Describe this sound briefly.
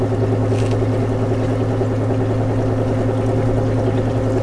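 Electric tour boat under way: the electric drive's steady low hum, with a few fainter steady tones above it, over the wash of water along the hull.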